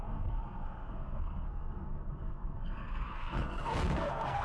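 Steady road and engine noise inside a moving car. About three seconds in, tyres begin to skid, and a crash follows with sharp crunching impacts near the end, the loudest moment.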